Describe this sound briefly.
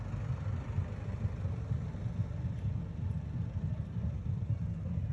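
Wind buffeting the phone's microphone outdoors: a steady, loud low rumble.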